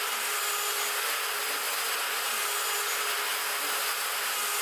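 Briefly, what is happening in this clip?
WorkBee CNC router's spindle running as a small end mill cuts 6061 aluminium: a steady high whine over the hiss of cutting, without a break.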